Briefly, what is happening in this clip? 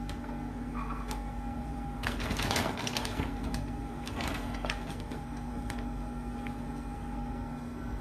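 Shredded mozzarella being scooped by hand out of a plastic bag into a measuring cup.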